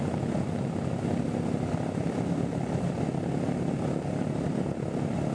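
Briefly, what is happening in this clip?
B-17 Flying Fortress's Wright R-1820 Cyclone radial engines running with propellers turning, a loud steady drone.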